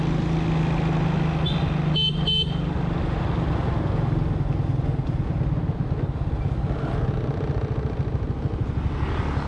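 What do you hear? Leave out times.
A motor vehicle engine running steadily on the road.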